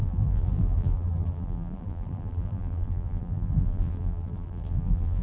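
Car driving on a road, heard from inside the cabin: a steady low rumble of tyre and engine noise.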